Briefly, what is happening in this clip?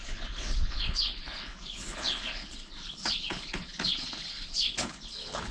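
Water pouring and splashing over a backdrop of birds chirping, with scattered clicks and knocks.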